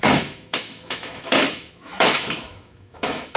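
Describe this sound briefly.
Hand hammer striking the rusted rear suspension hardware under a Jeep Cherokee XJ, knocking at seized parts: about nine sharp blows at an uneven pace, each with a short ring, the last few lighter.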